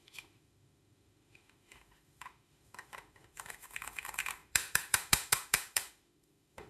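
Ridged hard-plastic toy pineapple halves rubbed against each other: scattered light scratches, then a dense rasping scrape, then a quick run of about eight sharp plastic clicks, and one louder clack near the end.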